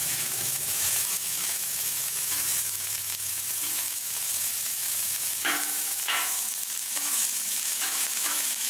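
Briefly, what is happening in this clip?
Sausage patties sizzling steadily on a hot steel Camp Chef flat-top griddle.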